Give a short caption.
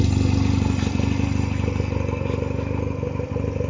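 2006 Honda Rebel 250's parallel-twin engine idling steadily.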